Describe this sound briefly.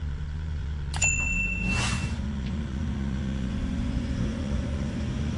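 Link-Belt 145X3E hydraulic excavator's diesel engine running steadily.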